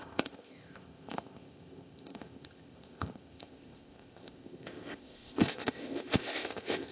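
Plastic toy baby bottles being handled against baby dolls' faces: sharp clicks and knocks, the loudest about five seconds in, with light rustling in between.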